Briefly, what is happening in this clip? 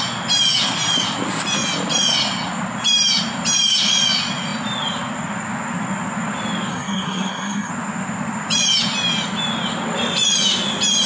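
Birds calling in repeated clusters of quick, high, downward-sliding chirps.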